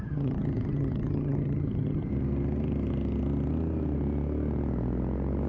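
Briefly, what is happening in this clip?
Motorcycle engine heard from the rider's seat, its pitch rising and falling through gear changes.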